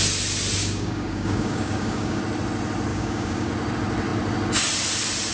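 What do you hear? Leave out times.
Car-wash pressure-washer wand spraying water.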